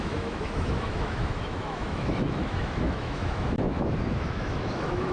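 Wind buffeting the microphone over steady breaking surf, with the scattered chatter of people on a busy beach.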